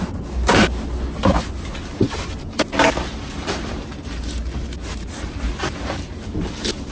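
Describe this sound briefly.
A cardboard shipping box being opened and unpacked in fast-forward: tape slit, flaps and packing rustling, and plastic-wrapped boxes handled.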